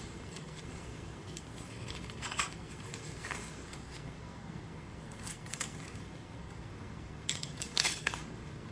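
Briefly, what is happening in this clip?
Tissue paper crinkling and rustling as it is handled.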